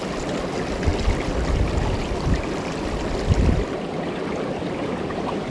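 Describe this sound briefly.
Steady rushing of flowing water from an alpine stream.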